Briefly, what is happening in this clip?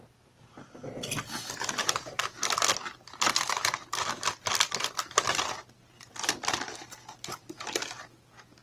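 A person biting into and chewing hand-cooked potato crisps.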